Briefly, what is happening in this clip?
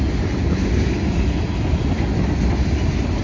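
Empty grain hopper cars of a freight train rolling steadily past, the wheels rumbling and clacking along the rails.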